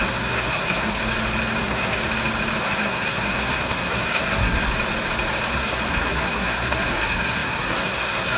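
Monarch 10EE lathe's drive running with a steady hum and a thin high whine, while the carriage is wound along the bed by hand. One soft thump about four and a half seconds in.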